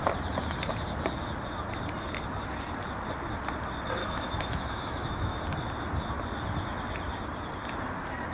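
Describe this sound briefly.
Cats eating from plastic trays, with scattered small clicks and smacks of chewing and lapping.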